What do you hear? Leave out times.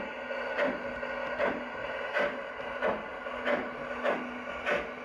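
LGB garden-scale model steam locomotive running slowly along the track: a steady whirring hum from its electric motor and gearing.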